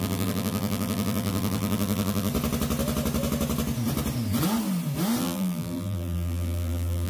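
Turbocharged Honda CB750 single-cam inline-four engine held on its two-step rev limiter: a rapid, even stutter at steady revs. About four and five seconds in it is blipped twice, rising and falling, then settles to a steady idle.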